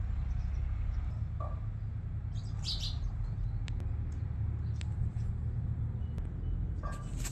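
Occasional short bird chirps over a steady low rumble.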